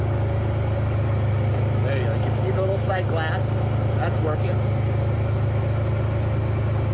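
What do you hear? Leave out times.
Pontiac Fiero engine idling steadily with the air conditioning on full and the compressor engaged, while the low-charged system takes on R134a refrigerant.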